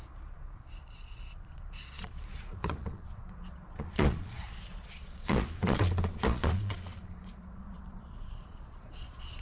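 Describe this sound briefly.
Steel transmission gears from an Eaton 13-speed auxiliary section knocking against a steel workbench as they are handled and set down.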